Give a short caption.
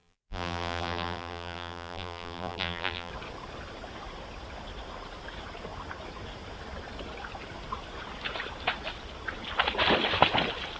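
White-tailed deer wading in the shallows at a pond's edge.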